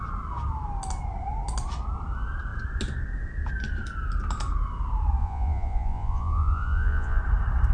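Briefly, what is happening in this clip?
Emergency vehicle siren wailing faintly from outside.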